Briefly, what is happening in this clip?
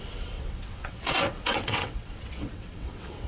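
A large glass jar of pickles taken off a wooden shelf.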